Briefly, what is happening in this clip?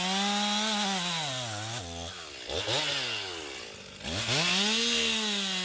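Stihl MS 261 two-stroke chainsaw cutting through logs at high revs, its pitch sagging a little and recovering under load.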